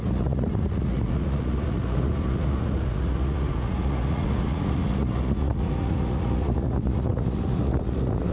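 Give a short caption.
Kawasaki ER-6n's parallel-twin engine running steadily at highway speed, about 110 km/h, mixed with wind rushing over the microphone.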